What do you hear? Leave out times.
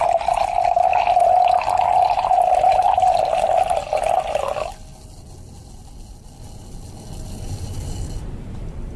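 Red wine poured from a glass bottle into a wine glass.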